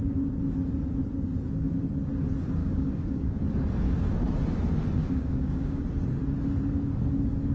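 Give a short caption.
Low rumbling drone with a steady low hum, an ambient sound-design bed of the kind used in horror trailers.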